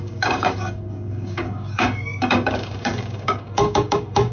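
A metal spoon clinking and scraping against a stainless steel mixer-grinder jar as boiled ingredients are spooned in, with a quick run of sharp clinks near the end.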